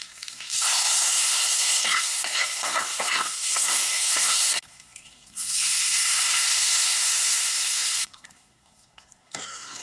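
A tadka of hot oil and ghee with mustard seeds, dry red chillies and curry leaves sizzling and crackling loudly in two spells, the second as it is tipped into a pot of sambar. Near the end comes a ladle stirring the sambar, much quieter.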